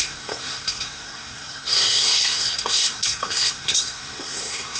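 Whole spices pushed off a plate with a spoon into hot oil in a pressure cooker: the spoon scrapes and taps on the plate, with several sharp clicks. About two seconds in there is a burst of sizzling as the spices hit the oil.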